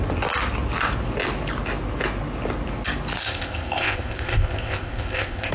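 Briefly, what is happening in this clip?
Close-up eating sounds: a person chewing instant noodles, with irregular wet lip smacks and mouth clicks.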